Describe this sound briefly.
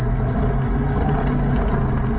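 Jr sprint car engine running at low, steady revs while the car rolls slowly around the track.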